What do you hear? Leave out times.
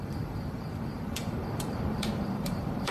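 Light handling clicks and taps.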